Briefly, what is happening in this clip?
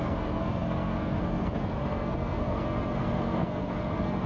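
Honda FourTrax Foreman ATV engine running under way on a dirt trail.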